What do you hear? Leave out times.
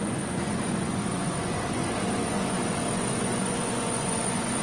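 Cummins QSK50-G4 diesel generator set running steadily at 1800 rpm under heavy load, close to its 1500 kW rating, heard inside its enclosure: a loud, constant drone with a thin high whine above it.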